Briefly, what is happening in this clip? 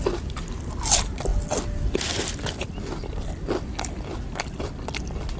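A person biting and chewing crisp fried pastry eaten by hand, giving irregular crunches with a few louder ones.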